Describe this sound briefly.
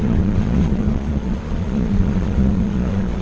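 Bass boat's outboard motor running steadily at speed, a steady hum under wind buffeting the microphone and water rushing past the hull.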